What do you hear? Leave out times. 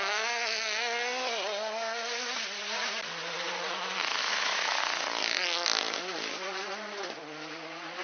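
Rally car engines, a Citroën C3 R5 among them, revving hard through tight bends, their pitch climbing and dropping with each gear change as several cars pass in turn.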